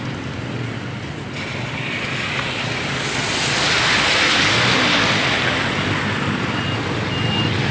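Pickup truck driving through floodwater: a low engine hum under the hiss and wash of its tyres throwing up water. The hiss swells to its loudest about halfway through as the truck passes close, then eases.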